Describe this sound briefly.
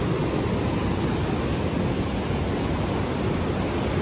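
Fast mountain river running over boulders: steady rushing of whitewater rapids.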